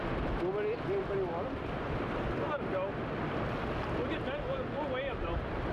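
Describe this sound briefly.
Steady rush of turbulent spillway outflow, whitewater churning and washing against a rocky shore. A few faint voices come through it now and then.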